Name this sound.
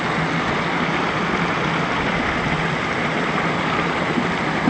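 stream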